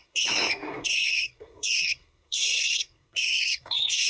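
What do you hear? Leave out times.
Budgerigar chicks begging for food while an adult feeds them.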